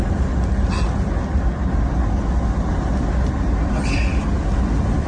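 Road and engine noise inside a moving car: a steady low rumble, with a brief click about a second in and a short higher-pitched sound around four seconds.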